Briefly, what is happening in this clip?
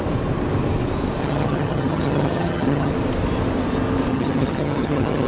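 Steady road and engine noise heard inside a car's cabin at highway speed.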